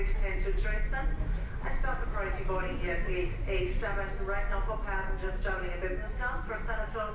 Frankfurt Airport, Germany - (428) Flight announcement at Frankfurt airport
Flight announcement played in the airport shuttle bus.
recorded with Soundman OKM + Sony D100
sound posted by Katarzyna Trzeciak